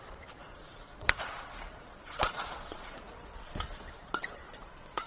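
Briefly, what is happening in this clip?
Badminton rally.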